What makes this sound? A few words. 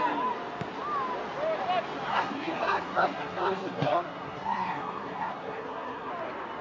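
crowd voices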